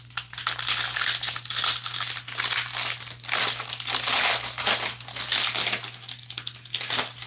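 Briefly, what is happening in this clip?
A trading-card hanger box being torn open and the plastic wrapper around its cards crinkled and pulled off by hand.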